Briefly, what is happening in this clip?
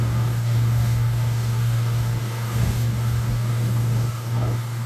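Suzuki 150 hp outboard motor running steadily at speed under load, towing, with a constant low drone and the rush of water from its wake.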